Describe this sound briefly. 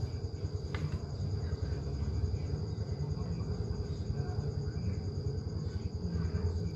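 Steady, high-pitched insect chirring from crickets, over a low, steady rumble.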